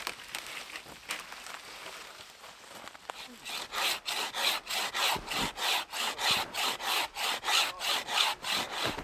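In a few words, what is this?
hand saw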